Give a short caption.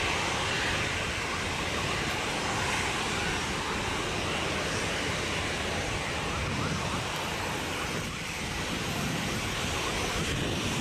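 Boeing 737-800's CFM56-7B jet engines running at taxi power: a steady rumble with hiss above it.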